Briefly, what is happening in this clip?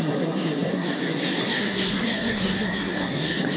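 Spinning reel being cranked to retrieve a lure: a steady gear whirr with an even pulse from the turning handle, over a wash of wind and surf.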